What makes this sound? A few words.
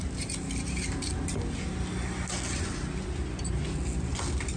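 metal clinking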